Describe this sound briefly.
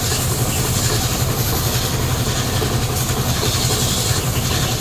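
A motor running steadily with an even low hum that does not change in pitch or level.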